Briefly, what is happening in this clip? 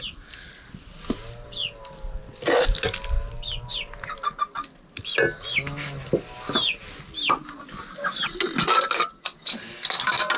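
A metal spoon or ladle stirring and scraping in a cooking pot, with scattered clinks and a light sizzle of food frying. Chickens cluck now and then.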